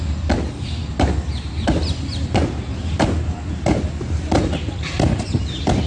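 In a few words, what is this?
marching boots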